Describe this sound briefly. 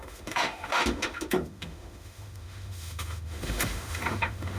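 A car door being opened and shut.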